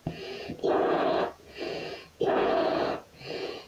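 A child blowing up a rubber balloon: a quick breath in, then a longer puff of air into the balloon, twice over.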